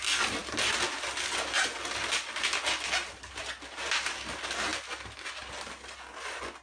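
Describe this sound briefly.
Inflated latex modelling balloons being twisted and locked by hand: the rubber squeaks, rubs and crackles against itself.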